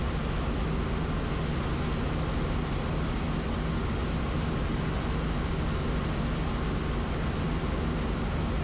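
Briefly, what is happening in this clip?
Helicopter in flight: the steady drone of its engine and rotors, with an even low hum and no change in pitch or loudness.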